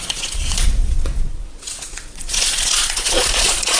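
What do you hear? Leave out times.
Foil trading-card packs being torn open and crinkled by hand: a string of sharp crinkling and tearing noises that come and go in clusters.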